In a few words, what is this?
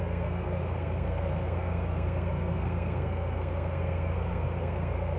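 hum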